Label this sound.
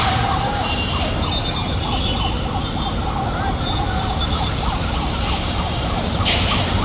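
train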